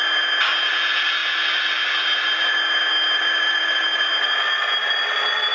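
N gauge Dapol Class 66 model's DCC sound chip playing a recorded Class 66 diesel engine through twin iPad speakers as the model runs, with a steady whine that rises in pitch near the end.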